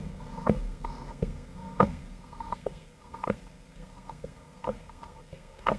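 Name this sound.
Stirling engine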